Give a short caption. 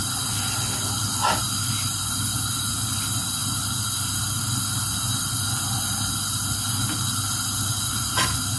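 Large chef's knife cutting a thin sheet of dough into strips on a hard countertop, its blade knocking sharply on the counter a few times, with a steady background hiss throughout.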